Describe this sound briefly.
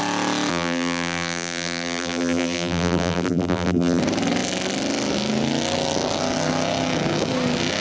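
Engine of a 1980s Chevrolet square-body pickup truck revving, its pitch climbing and falling as the truck spins its tyres through a dirt and mud pit.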